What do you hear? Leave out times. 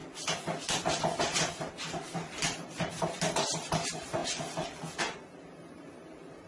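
A cat pawing and scratching at a slatted plastic roll-up bathtub cover.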